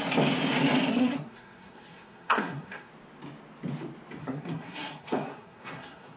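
Plywood-and-MDF CNC table on casters rolling briefly across a concrete floor for about two seconds, with a steady low hum under it. It is followed by a scatter of clicks and knocks at one leg as the on/off casters are set so the table stands on its feet.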